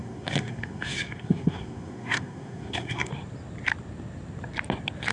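Irregular sharp clicks and small rustles from a Nikon D3100 DSLR being handled, its buttons and dial pressed as its shooting mode is set; the loudest click comes about five seconds in.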